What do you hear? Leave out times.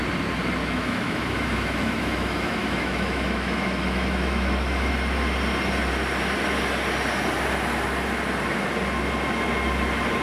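GWR Class 800 bi-mode train running on its underfloor diesel engines as it moves along the platform and gathers speed.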